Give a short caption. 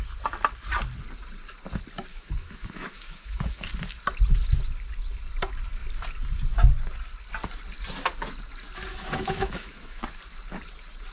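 A heavy hollowed wooden log, a pig trough in the making, being handled and set down on dirt ground: scattered knocks and several dull thumps.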